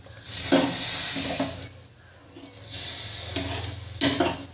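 A small pool of cooking oil sizzling as it heats in a metal kadai, in two stretches separated by a short pause, with a sharp click about four seconds in.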